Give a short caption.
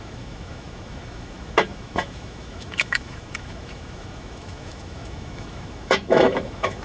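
Scattered light clicks and knocks of small hard objects being handled.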